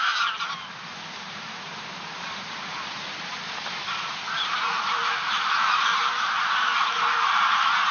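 A large flock of geese honking together as it takes off from a field. The massed calling grows louder and denser from about four seconds in.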